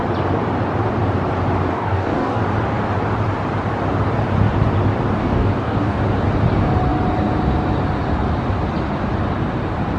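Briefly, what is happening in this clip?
Steady background traffic noise with a low hum running under it; no pecking stands out.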